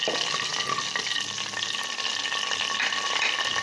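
Cumin seeds and whole spices sizzling in hot oil in a metal pot, stirred with a wooden spatula that scrapes and knocks against the pan a few times in the first second or so.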